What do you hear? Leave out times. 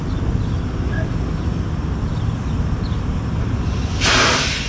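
Diesel semi truck hauling a B-train of pneumatic bulk tanker trailers.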